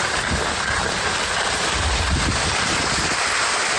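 Skis sliding over groomed snow, a steady hiss, with wind rushing on the microphone; the low buffeting grows stronger for a moment about two seconds in.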